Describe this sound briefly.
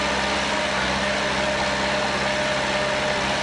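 Diesel engine of heavy earthmoving machinery running steadily.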